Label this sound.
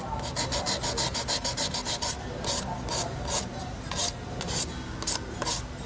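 sandpaper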